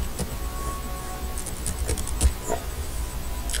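Keys being typed on a computer keyboard: a quick run of light key clicks, bunched about halfway through, as a command is entered.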